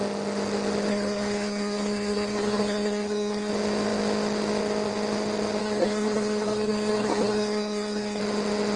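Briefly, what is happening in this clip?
Motorcycle engine droning at a steady cruise over road and wind noise, its pitch shifting slightly a few times.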